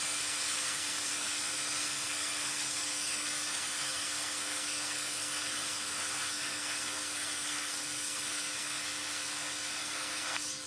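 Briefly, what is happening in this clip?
TIG welding arc from a Vevor 210A welder hissing steadily, with a steady hum underneath.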